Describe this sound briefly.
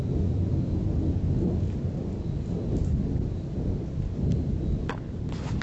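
Long, low rumble of thunder from an electrical storm.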